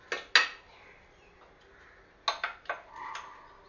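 Plastic spoon knocking against a nonstick pan while a chicken mixture is pressed flat: two sharp clicks about half a second in, then a quick cluster of three or four more around three seconds in, one with a brief ring.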